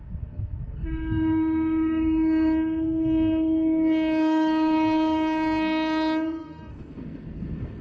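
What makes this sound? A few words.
train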